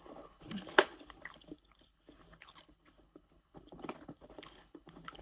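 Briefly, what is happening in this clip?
Close mouth sounds of a person drinking water from a plastic bottle and chewing food: soft gulps, smacks and scattered clicks.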